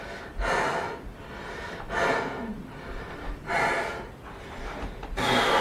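A man breathing hard from the exertion of bodybuilding posing: four loud, forceful breaths about a second and a half apart.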